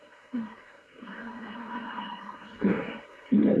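Mostly near silence on a webcam microphone, with a faint steady hum and two soft clicks. In the last half-second comes a low, rising vocal sound from a man about to speak.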